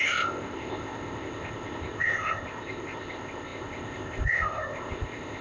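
Domestic cat meowing three times: short, high mews about two seconds apart.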